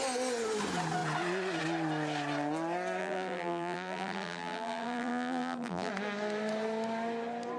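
Peugeot 208 rally car engines at full stage pace. The note drops as a car slows, then climbs as it accelerates away. After an abrupt cut about six seconds in, another engine pulls steadily up through the revs.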